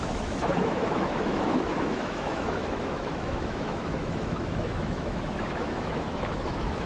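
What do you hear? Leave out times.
Sea washing against shoreline rocks, mixed with wind on the microphone.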